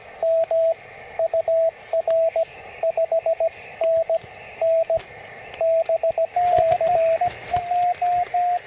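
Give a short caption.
Morse code (CW) on a small QRP shortwave transceiver: a single beeping tone keyed on and off in dots and dashes, over a faint receiver hiss.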